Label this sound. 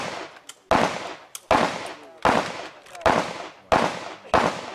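pistol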